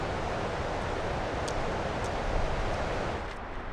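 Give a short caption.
Whitewater of a mountain creek rushing over boulders in a steady, loud rush.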